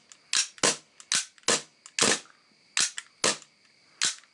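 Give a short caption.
WE-Tech M&P9 gas blowback airsoft pistol firing, each shot a sharp crack as the slide cycles.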